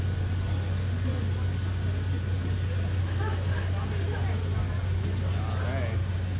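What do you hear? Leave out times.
Steady low hum from the stage amplifiers and sound system between songs, with faint crowd voices underneath.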